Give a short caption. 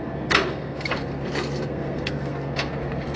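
Steel tie-down chains clinking and clanking in irregular strikes as they are handled, over a steady engine hum.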